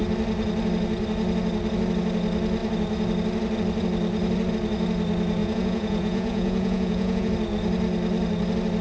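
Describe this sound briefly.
3DR Solo quadcopter's four electric motors and propellers running steadily in flight, a loud, even hum with a constant pitch, picked up close by the camera mounted on the drone.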